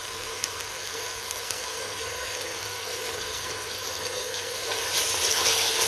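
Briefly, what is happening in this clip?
Sliced onions sizzling in hot oil in an aluminium pot, stirred with a wooden spoon.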